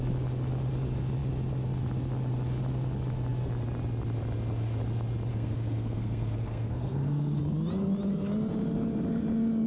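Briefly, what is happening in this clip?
Electric motor and propeller of an OMP Bighorn RC airplane running steadily at part throttle over a rush of airflow.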